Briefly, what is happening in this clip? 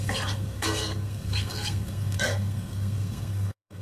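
Steel spatula scraping and stirring chopped onions, ginger and garlic frying in oil and ghee in a kadai, over a steady sizzle.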